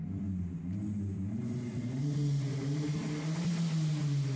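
Volkswagen Polo engine revved with its rear muffler removed, the exhaust sounding out without a silencer: the note climbs about two seconds in, holds high, then eases back down near the end.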